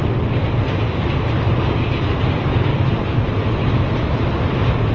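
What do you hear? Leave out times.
Heavy wind-driven rain and strong gusting wind of a severe thunderstorm, a loud, steady roar of rain and wind.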